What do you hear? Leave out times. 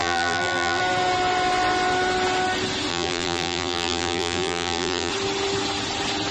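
Table-mounted router running at speed, its bit cutting a radius into a plywood corner as the piece is fed against it. A steady high motor whine sits over the cutting noise and dips and recovers in pitch a few times as the load on the bit changes.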